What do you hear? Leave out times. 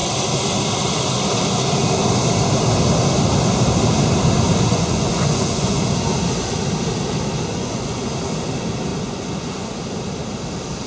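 Boeing 757-200 jetliner's twin jet engines whining at low thrust as it taxis onto the runway.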